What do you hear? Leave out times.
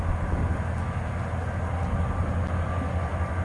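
Four-unit BNSF diesel lashup of two GE C44-9W and two EMD SD40-2 locomotives pulling a freight train up a grade: a steady low engine drone under load, with the rumble of the passing train.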